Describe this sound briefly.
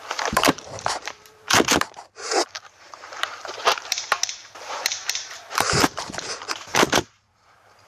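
Airsoft guns firing: sharp cracks in scattered single and quick double shots, with rustling and scraping of gear between them.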